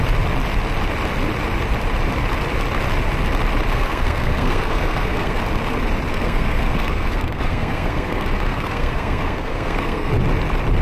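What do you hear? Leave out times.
Heavy rain beating on a moving bus, mixed with the bus's engine and tyre noise on a wet road: a steady, even rushing with a low rumble underneath.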